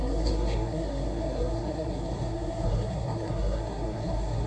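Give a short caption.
Steady electrical hum with several unchanging tones over a low rumble.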